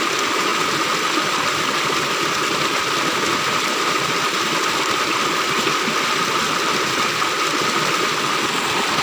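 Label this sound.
stream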